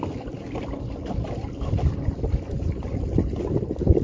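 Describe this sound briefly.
Boat under way on the water, with uneven wind buffeting on the microphone and a faint steady motor hum beneath it.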